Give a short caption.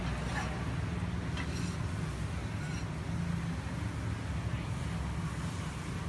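Steady low rumble of street traffic, with faint voices now and then.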